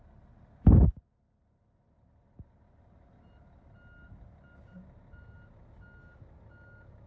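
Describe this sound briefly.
Oshkosh M983A4 HEMTT LET truck tractor's diesel engine running as it manoeuvres.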